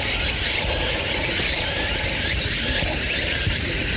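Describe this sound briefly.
Steady high-pitched chorus of insects, with faint scattered light taps and clicks now and then.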